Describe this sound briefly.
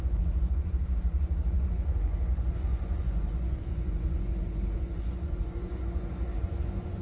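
Road traffic on a highway: a steady low rumble of car and truck engines that swells and eases as vehicles pass, with a few faint clicks.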